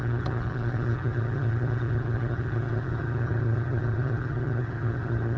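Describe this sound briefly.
Outboard motor on an inflatable boat running at a steady speed under way, a constant even engine hum that does not change.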